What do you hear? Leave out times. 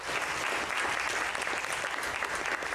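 A roomful of people applauding: many hands clapping, starting suddenly and holding steady.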